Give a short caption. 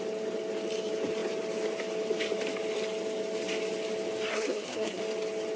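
African elephant feeding in thorny bush, snapping and stripping branches: scattered cracks and rustling of twigs throughout, over a steady low hum.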